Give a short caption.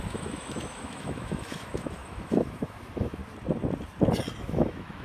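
Outdoor promenade ambience heard by someone walking with a phone.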